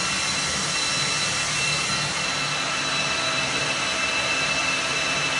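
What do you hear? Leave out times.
Cordless drill running against the car body's sheet metal, drilling out spot welds.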